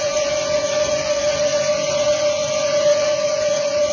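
Small wet/dry shop vacuum running steadily, a constant motor whine over the hiss of air rushing through its hose as it sucks along carpet.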